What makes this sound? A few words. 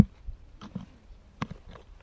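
knocks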